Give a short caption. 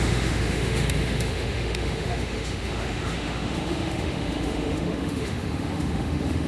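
Road traffic passing close by.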